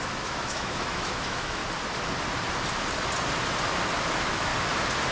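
Heavy rain pouring down: a steady hiss with scattered drop ticks, growing slightly louder toward the end.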